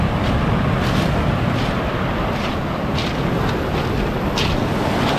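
Black Sea surf breaking on the shore, a continuous rush with short swishes every second or so, and wind rumbling on the microphone.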